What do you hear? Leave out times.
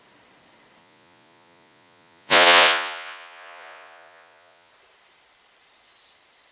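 A single shot from a .17 HMR rifle.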